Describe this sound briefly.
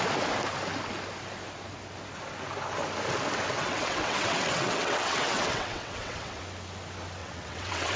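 Small waves breaking and washing up on a sandy beach.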